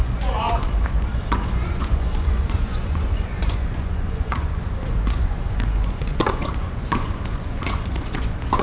Qingnian Park, Taipei City - in the Tennis driving range
in the Park, in the Tennis driving range, traffic sound